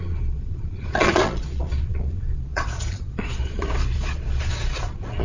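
Cardboard takeaway food boxes handled and set down on a wooden table, with one loud short crackle about a second in and a few fainter knocks and rustles after, over a low steady hum.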